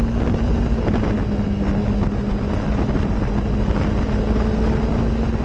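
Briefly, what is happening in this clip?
Off-road vehicle engine running at a steady cruising speed, its pitch dipping and rising slightly, with heavy wind buffeting on the microphone.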